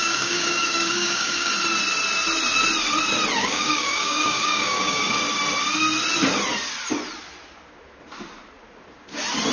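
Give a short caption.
Corded electric drill boring into teak wood blocks. The motor runs steadily.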